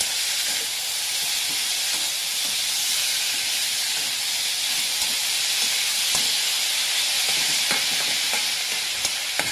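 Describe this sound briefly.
Shredded vegetables sizzling steadily in hot oil in a metal wok, with a flat metal spatula stirring them and scraping and clicking against the pan now and then.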